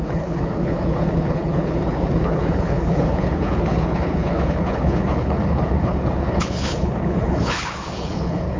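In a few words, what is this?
diesel locomotive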